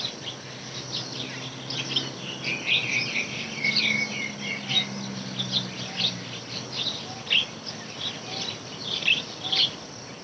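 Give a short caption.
Many small birds chirping and twittering continuously and faintly, overlapping short calls with no pause. A faint low hum comes and goes underneath.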